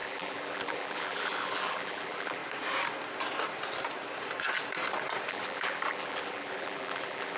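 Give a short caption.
Marker pen scratching along a paper template as it is traced around a plastic console bracket, with scattered clicks and knocks as the bracket is handled.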